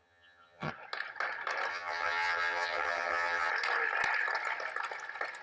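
Large audience applauding, starting about a second in after a brief silence and dying down toward the end.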